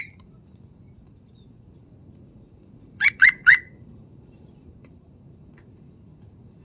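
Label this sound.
bulbul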